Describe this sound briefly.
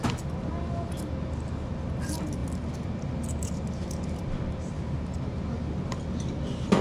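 Kitchen clatter as noodle soup is prepared.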